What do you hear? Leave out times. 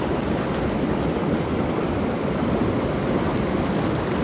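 Rushing water of a mountain stream, a steady even rush with no breaks.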